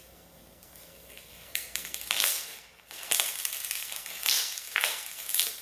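Slime packed with sugar beads crackling and crunching as it is stretched and squeezed in the hands, in a run of short bursts starting a little under two seconds in.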